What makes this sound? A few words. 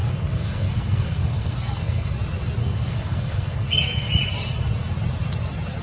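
bird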